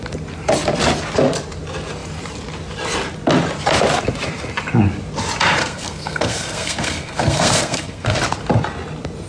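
A person chewing a mouthful of beef burger: irregular short mouth and chewing sounds, roughly a second apart.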